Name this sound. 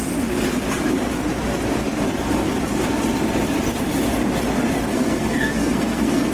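train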